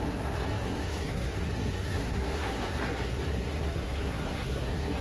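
High-pressure washer spraying water against the underside of a car raised on a lift: a steady hiss of spray with a constant hum beneath it.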